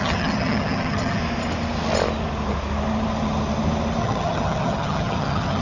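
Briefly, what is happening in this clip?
Diesel engines of a Doosan wheeled excavator loading soil into a tractor trolley and of a Massey Ferguson 385 tractor, running steadily, the engine note rising and falling as the excavator digs and swings.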